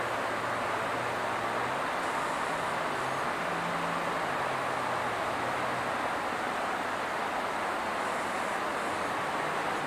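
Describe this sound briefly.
Steady rushing background noise with a faint wavering low hum underneath.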